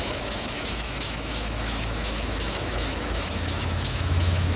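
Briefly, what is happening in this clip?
Abrasive sanding of primer surfacer on a car's steel roof.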